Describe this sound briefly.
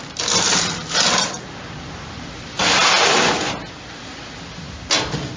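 A metal tray of in-shell pistachios rattling and scraping in a wood-burning cookstove's oven as it is handled, in several short bursts.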